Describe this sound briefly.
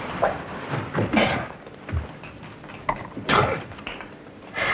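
A caver clambering through a rock passage: irregular scuffs and scrapes against the rock mixed with his effortful breathing, in a series of separate bursts.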